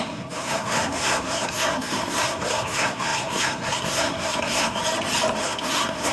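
Flat steel hand file stroking across a walnut knife-handle block held in a bench vise, in quick repeated strokes of about three a second, smoothing out the rasp marks. A sharp knock sounds just at the start.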